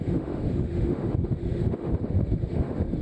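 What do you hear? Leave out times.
Outboard motor running at steady cruising speed, pushing a small aluminium skiff.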